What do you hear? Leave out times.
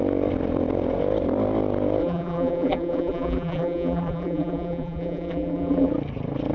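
Enduro dirt bike engine heard from a helmet camera, revving up and down as the bike is ridden over a rough dirt trail, easing off briefly late on. Scattered knocks and rattles come from the bike over the rough ground.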